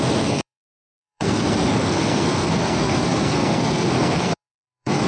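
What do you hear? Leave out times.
River water rushing over rocks in rapids: a steady, loud rush.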